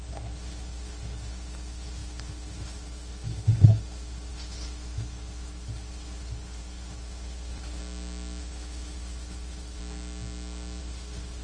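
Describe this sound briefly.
Steady electrical mains hum in the audio feed.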